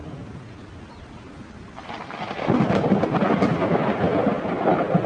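Steady rain hiss, then a loud crackling thunder roll that builds up about two seconds in and rumbles on for several seconds.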